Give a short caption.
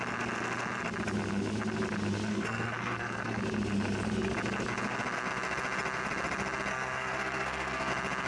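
Motor scooter engine running as it rides through traffic, its note changing with the throttle several times, over a steady hiss of wind and road noise.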